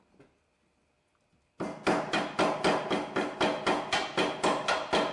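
A hand hammer striking steel at the front steering knuckle in quick, ringing blows, about four a second, starting a little under two seconds in. The blows are driving out a rust-seized upper ball joint on a 2000 Mercury Grand Marquis.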